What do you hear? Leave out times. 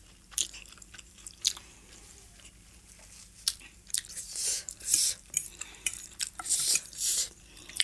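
Close-miked eating of spicy instant ramen noodles: wet chewing and slurping of noodles, with short clicks and clinks of a metal fork against the plate. A steady low hum runs underneath.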